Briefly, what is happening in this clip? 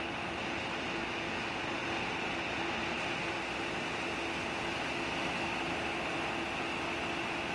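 Yanmar AW6120 rice combine harvester's diesel engine running steadily at high revs close up while its unloading auger empties the full grain tank into a truck: a loud, even drone with a constant hum.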